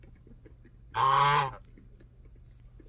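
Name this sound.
goose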